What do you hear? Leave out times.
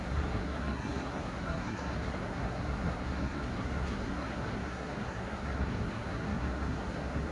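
Steady rumble of street traffic and a train from a film's soundtrack, played through a television's speakers and picked up across the room.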